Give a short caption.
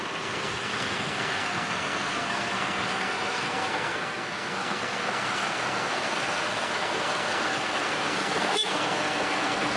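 John Deere front-loader tractor's diesel engine running steadily, its pitch drifting up and down as it drives up to and lifts round straw bales.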